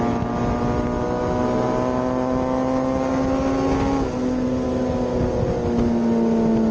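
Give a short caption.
Suzuki GSX-R1000 superbike's inline-four engine pulling hard at racing speed, recorded on the bike with wind rushing past.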